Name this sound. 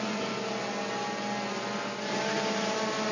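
drone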